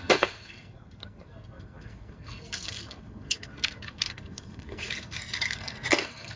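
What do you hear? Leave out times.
Aerosol spray-paint cans hissing in short bursts among a run of fine crackling clicks.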